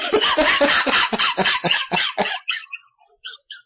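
A man laughing out loud at his own joke, in a run of quick pulses that dies away about two and a half seconds in, trailing off to faint traces.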